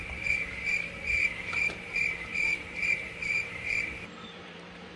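Cricket chirping: about ten short, high chirps at an even pace of roughly two a second, stopping abruptly a little after four seconds in.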